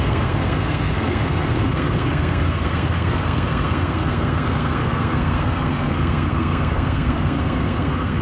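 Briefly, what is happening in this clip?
2004 Ford Explorer's engine idling steadily.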